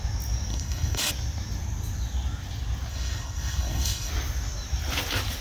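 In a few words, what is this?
ambience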